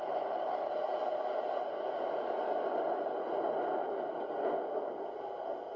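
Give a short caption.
Sound decoder of a Lenz O gauge DB V100 (class 212) model diesel locomotive playing its diesel engine sound through the model's onboard speaker as the locomotive runs slowly along the track.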